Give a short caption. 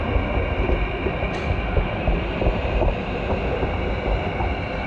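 Gauge 0 model train rolling along its track, heard from a camera riding on one of its wagons: a steady rumble of wheels and running gear carried through the wagon.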